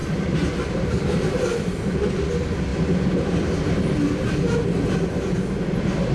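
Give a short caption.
Freight train cars, boxcars and covered hoppers, rolling past at speed: a steady, loud rumble of steel wheels on the rails, with clickety-clack from the wheels.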